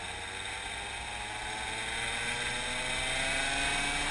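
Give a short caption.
Go-kart engine heard from on board while lapping a track. Its pitch rises and falls with each acceleration and lift-off.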